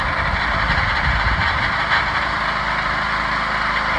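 40-ton hydraulic log splitter with its engine running steadily while the ram drives a round of firewood through the splitting wedge.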